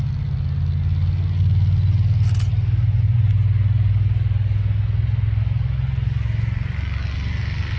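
Steady low engine rumble, with a single sharp click about two seconds in and a hiss that rises toward the end.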